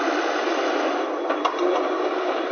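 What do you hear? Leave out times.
Loaded diesel tipper truck driving away, its engine rising in loudness and pitch as it pulls off.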